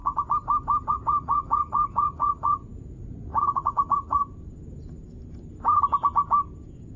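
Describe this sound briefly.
Zebra dove (perkutut) calling in fast, stuttering phrases of short pulsed notes.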